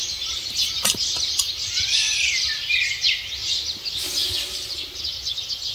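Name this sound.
bird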